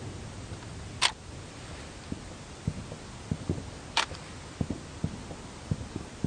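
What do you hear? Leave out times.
Distant fireworks shells bursting, heard as a run of dull low booms.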